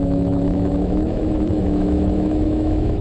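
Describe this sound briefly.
2009 Ford Mustang GT's 4.6-litre V8 engine running hard on a race track, its note rising and falling again and again with the throttle through the corners.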